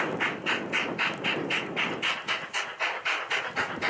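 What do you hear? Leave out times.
Canadian National 2-6-0 steam locomotive No. 89 working hard, its exhaust chuffing in a rapid, even beat that grows louder as it approaches.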